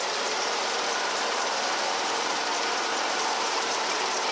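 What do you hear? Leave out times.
Tractor-drawn 4U-160 vibrating potato harvester at work: a steady mechanical rattle from its shaking rod-grid sieve and drive, with soil and potatoes tumbling over the grid and the tractor engine running.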